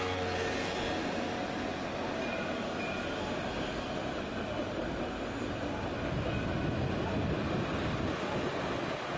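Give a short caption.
Low-floor electric street trams rolling past along with road traffic: a steady rumble and hiss of wheels on rail.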